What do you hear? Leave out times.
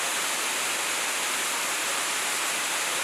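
Waterfall pouring down a rock face: a steady, even rush of falling water with no change in level.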